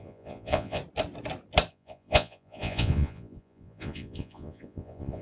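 Screws being driven by hand with a screwdriver to fasten an 80 mm fan into a metal drive enclosure: irregular clicks and short metal scrapes.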